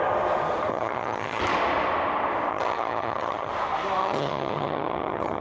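Ice rink ambience: indistinct voices of hockey players with a few sharp knocks, one about halfway through and a small cluster near the end.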